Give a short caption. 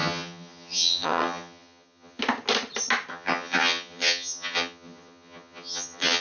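Speaker cables being uncoiled and laid down on the plywood top of a subwoofer cabinet: a run of irregular knocks, slaps and rustles of cable and connectors on wood.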